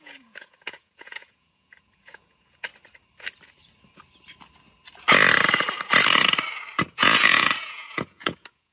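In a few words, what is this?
hammer drill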